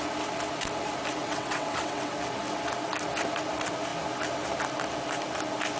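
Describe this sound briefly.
A small furry pet nibbling and chewing a piece of carrot.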